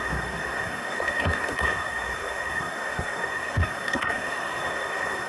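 A few scattered clicks and taps from a computer keyboard and mouse as text is copied and pasted, the loudest about three and a half seconds in, over a faint steady hum.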